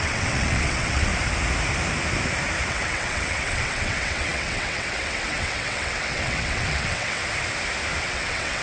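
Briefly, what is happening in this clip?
Steady rush of water cascading down the walls of the 9/11 Memorial reflecting pool into the basin, with a low rumble underneath that comes and goes.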